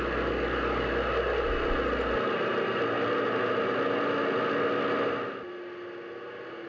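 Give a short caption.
Steady drone of propeller aircraft engines, a continuous rushing noise with a faint pitched hum.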